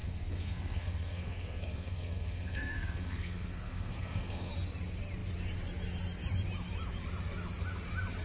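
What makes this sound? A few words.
insects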